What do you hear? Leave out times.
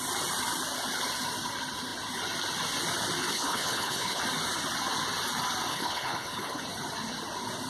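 Potato chips deep-frying in hot oil in a pan: a steady sizzle.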